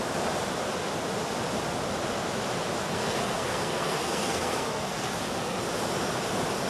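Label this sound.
ocean waves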